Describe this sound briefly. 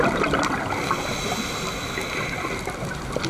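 Scuba diver breathing through a regulator underwater.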